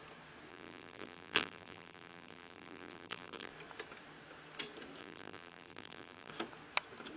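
Small sharp clicks and ticks of plastic and metal parts being handled in the opened Sony SL-100 Betamax deck's reel-table mechanism. They come irregularly, the loudest about one and a half seconds in and a quick cluster near the end.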